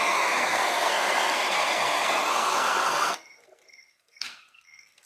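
Bernzomatic TS8000 propane torch burning with a loud, steady rushing hiss of flame, shut off sharply about three seconds in.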